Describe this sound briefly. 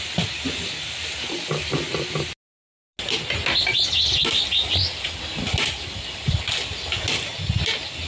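Sausages sizzling in a frying pan, with sharp clicks of metal tongs against the pan as they are lifted out.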